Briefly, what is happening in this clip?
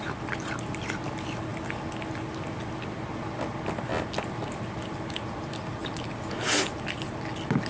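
A cat eating salmon from fingers.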